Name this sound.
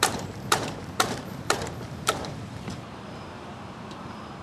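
knocking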